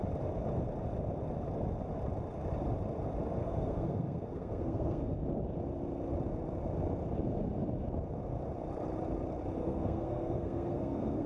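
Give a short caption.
Honda CG Titan 125's single-cylinder four-stroke engine running steadily while riding on a dirt road.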